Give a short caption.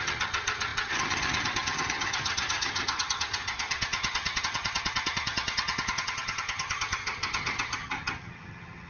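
Hydraulic rock breaker on a backhoe loader hammering limestone.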